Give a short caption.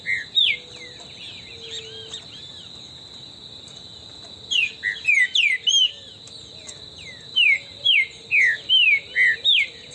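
Green-winged saltator singing.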